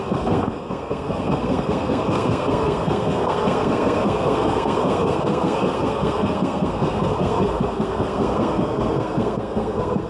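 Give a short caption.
A passenger train running at speed, heard from inside the coach by an open window: a steady rumble with rapid, regular clatter of the wheels over the rails.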